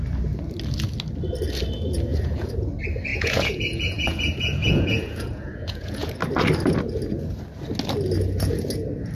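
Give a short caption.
Potting soil scooped by hand and dropped into small plastic flower pots.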